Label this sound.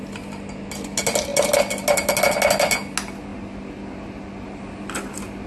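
coffee grinder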